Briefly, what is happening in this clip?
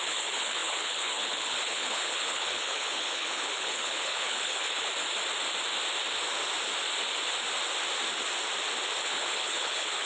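Small waterfall and stream rapids cascading over rock slabs: a steady rushing of water.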